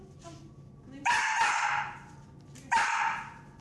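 A dog barks twice, two drawn-out barks about a second and a half apart, each fading away.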